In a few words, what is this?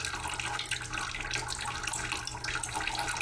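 frying pan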